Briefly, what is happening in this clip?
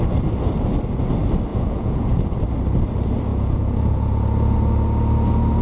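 BMW R1200 GS Adventure's boxer-twin engine running steadily at road speed under heavy wind rush on the microphone.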